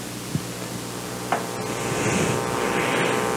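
A pause between spoken phrases, filled with the steady hum and hiss of a low-quality recording, with a faint click about half a second in.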